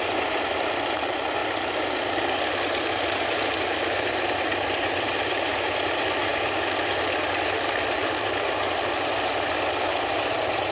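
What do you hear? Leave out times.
Martin Mars flying boat's four radial piston engines and propellers running while its hull plows through the water with a steady rush of spray.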